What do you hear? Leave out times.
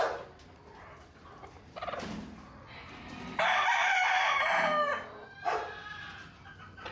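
Gamecock roosters crowing in turn.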